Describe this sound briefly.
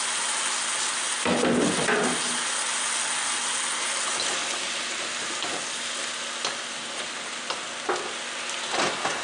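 Vegetables frying in a hot steel wok: a steady sizzle.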